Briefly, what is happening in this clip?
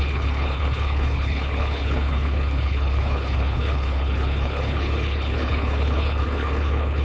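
Steady, loud rumble of a moving vehicle, engine and road noise heavy in the low end, heard from on board.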